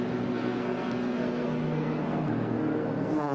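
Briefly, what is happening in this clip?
Aerobatic race plane's propeller engine (Extra 330LX) running hard. Its pitch sweeps up and falls away again and again as the plane flies past and turns.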